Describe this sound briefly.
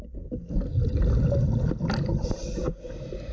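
A diver's breathing regulator underwater.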